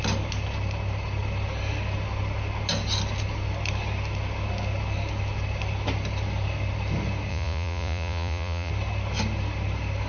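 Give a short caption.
Metal slotted spatula scraping and clinking against a non-stick cooking pot as biryani rice is turned and mixed.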